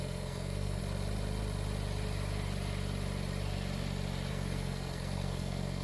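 Ferrari 458's 4.5-litre V8 idling steadily while the freshly filled power steering system is bled.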